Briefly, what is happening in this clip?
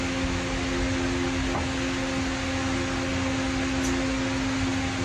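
Electric fan running steadily, its motor giving a constant low hum over a soft hiss of moving air.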